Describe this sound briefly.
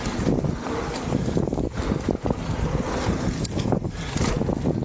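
Mountain bike descending fast on a loose dirt trail: wind rushing over the microphone, tyres rumbling over dirt and gravel, and the bike rattling and knocking over bumps.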